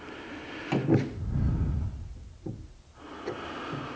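Wood being knocked and rubbed as a wooden cabinet is handled, with the sharpest knock about a second in and a lighter click a little past halfway.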